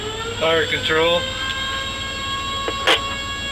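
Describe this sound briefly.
Emergency siren sounding at a steady high pitch.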